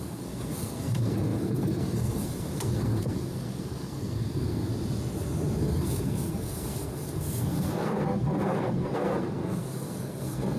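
Steady low mechanical rumble at an automatic car wash, heard from inside the car's cabin, with a few sharp clicks and a couple of short hissing surges about three-quarters of the way through.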